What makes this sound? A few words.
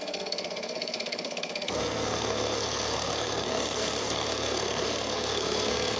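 toy steam engine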